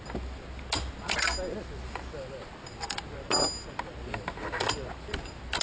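A handful of sharp metallic clinks scattered over a few seconds, some with a brief ring, the loudest about half a second in: .50-calibre brass cartridges being handled on a wooden shooting bench.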